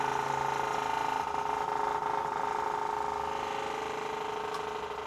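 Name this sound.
aerial lift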